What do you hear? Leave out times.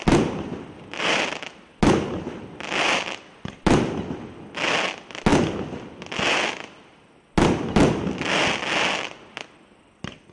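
A 1.2-inch, 100-shot fireworks cake firing, its shells going off as sharp bangs with short echoing tails.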